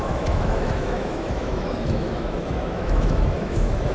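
Steady indoor wrestling-arena background noise, with a couple of dull low thuds about three seconds in.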